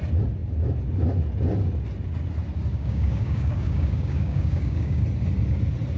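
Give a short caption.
Engines of a field of dirt-track race cars running as they circle a clay oval, a loud, steady low rumble from the pack.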